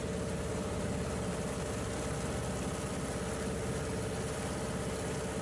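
Dinghy outboard motor running steadily, getting a little louder near the end.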